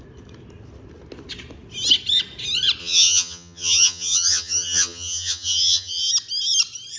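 Long-tailed shrike (cendet) calling: a fast series of sharp, harsh chattering calls in quick bursts with short gaps, starting about one and a half seconds in.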